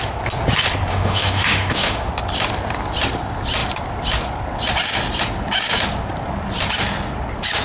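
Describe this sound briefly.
Airsoft guns firing single shots in an irregular exchange.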